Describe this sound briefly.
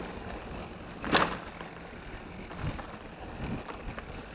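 Mountain bike rolling over a dirt trail: tyre and gravel noise with wind on the microphone, and the bike's chain and frame rattling with scattered sharp clicks and knocks.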